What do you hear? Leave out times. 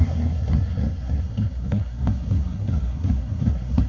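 2022 Harley-Davidson Street Bob's Milwaukee-Eight 114 V-twin, fitted with an S&S 475 cam and a Vance & Hines 2-into-1 Hi-Output Short exhaust, idling with a choppy beat.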